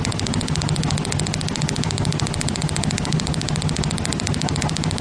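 Electrical static buzz in the recording: a rapid, even ticking of over a dozen clicks a second over a low mains-type hum.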